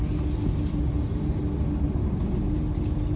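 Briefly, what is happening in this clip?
Scania OmniLink single-deck bus heard from inside the saloon: a steady low engine rumble with a steady hum over it, the bus standing or barely moving.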